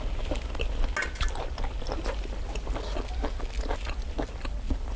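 A person chewing a mouthful of hot-pot beef close to the microphone, with scattered small clicks and smacks, the sharpest about a second in.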